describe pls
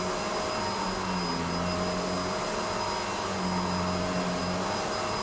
Sound effects > Objects / House appliances
MACHAppl-Blue Snowball Microphone Vacuum Cleaner, On, Running, Vacuuming, Off Nicholas Judy TDC
A vacuum cleaner turns on, running, vacuuming and turns off.
Blue-brand, Blue-Snowball, run, turn-off, turn-on, vacuum